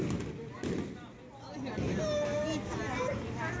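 Bowling alley: heavy thuds of bowling balls dropping onto the wooden lanes, one just at the start, another about a second in and a third near the middle, with a ball rolling down the lane and children's voices around.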